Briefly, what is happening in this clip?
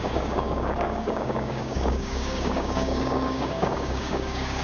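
Narrow-gauge steam train running, heard from an open coach window: a steady rumble of wheels on track with wind on the microphone.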